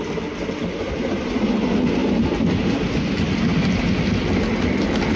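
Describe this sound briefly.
Model train, a small tank engine hauling a rake of tank wagons along the layout track: a steady rumble of motor and wheels with light clicking over the rail joints and points. It grows louder as the train approaches.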